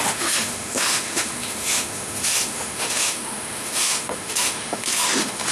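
Soft, irregular rustling and brushing from hands and camera moving among the plant's stems and leaves, with one sharp click about four seconds in.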